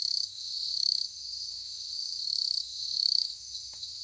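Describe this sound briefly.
Rainforest insect chorus.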